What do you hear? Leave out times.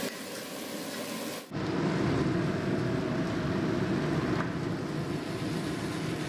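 Ground masala paste sizzling as it fries in hot oil in a pan: a steady frying hiss.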